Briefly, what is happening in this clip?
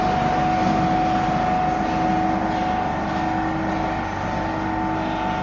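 Steady hum of industrial machinery.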